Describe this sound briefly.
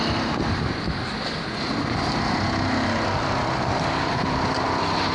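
Steady street noise from traffic, with wind on the microphone.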